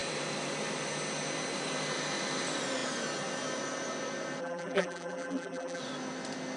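Wasino TH-102 CNC lathe's left spindle turning its three-jaw chuck at 2500 RPM with a steady high whine that slides down in pitch about three seconds in as the spindle slows. A single short click about five seconds in.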